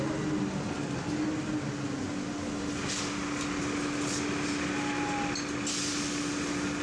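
Inside a 1997 Nova Bus LFS city bus on the move: steady engine and drivetrain drone with a constant whine over road rumble, and a few light rattles midway.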